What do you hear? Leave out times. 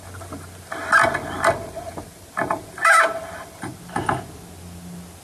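Several short bursts of mechanical rattling and clicking as a wooden coop wall is taken apart.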